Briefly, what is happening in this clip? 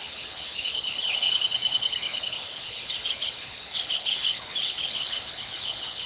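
Forest birds chirping and trilling in a dawn chorus, many short calls overlapping, over a steady high insect drone that pulses evenly.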